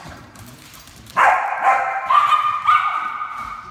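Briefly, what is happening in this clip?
A dog barking in play.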